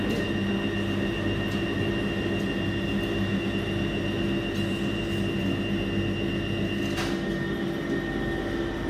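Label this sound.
washing machine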